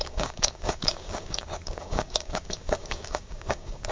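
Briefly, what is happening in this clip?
Close-miked chewing and biting of a thick sandwich cookie with a crumbly shortbread crust and a soft filling: a steady run of small, wet mouth clicks and crunches.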